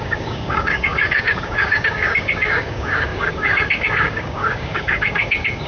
Chemin des Ronferons, Merville-Franceville-Plage, France - Birds and frogs
Birds and frogs during the covid-19 pandemic, Zoom H3VR, Binaural.
Normandie, France métropolitaine, France, April 2020